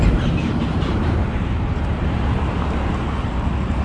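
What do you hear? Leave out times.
Riding a Sur Ron electric dirt bike through city traffic: a steady low road rumble and traffic noise, with a pitch rising a few times as speed picks up.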